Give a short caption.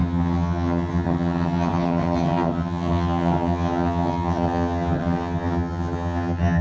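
Wind buffeting the camera's microphone on a moving bicycle: a loud, steady rumble.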